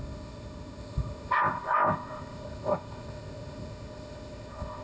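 A herding dog barking: two loud, short barks in quick succession, then a fainter one about a second later.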